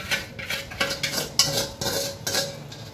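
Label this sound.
spoon and pan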